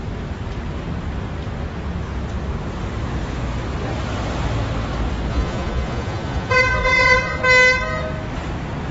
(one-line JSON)
{"title": "Ln., Yongheng Rd., Yonghe Dist. - Sell ice cream", "date": "2011-06-08 19:08:00", "description": "Sell ice cream\nZoom H4n+ Rode NT4", "latitude": "25.00", "longitude": "121.52", "altitude": "20", "timezone": "Asia/Taipei"}